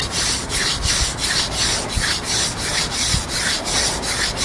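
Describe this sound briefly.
Hand drill.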